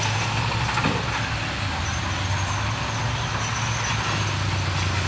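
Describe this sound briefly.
Diesel engine of heavy earthmoving machinery running steadily, with its low hum shifting slightly in pitch.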